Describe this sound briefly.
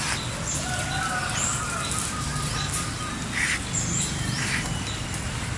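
Birds chirping in short, scattered calls over a steady low background hum.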